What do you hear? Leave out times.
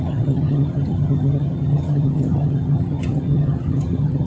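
Steady low rumble of engine and airflow noise inside an airliner cabin during the descent to land, with a few faint clicks.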